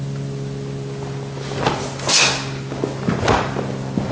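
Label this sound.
staff kata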